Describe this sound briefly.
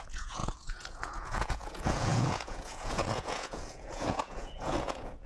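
Close-miked biting and chewing of chunks of crushed ice, a dense stream of crunching and crackling.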